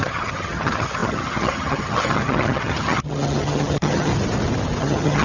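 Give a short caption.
Jet ski running at speed: wind buffets the microphone and water rushes and sprays under the hull over a low engine drone.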